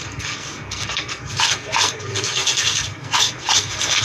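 Metal spoon stirring a dry puffed-rice mix with crushed chips and namkeen in a ceramic bowl: crisp rustling with several sharp scrapes and taps of the spoon.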